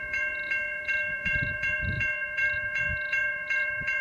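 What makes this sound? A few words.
train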